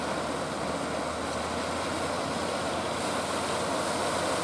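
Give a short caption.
Steady noise of surf and wind along a rough shore, with a faint, even engine drone from small motorised outrigger boats offshore.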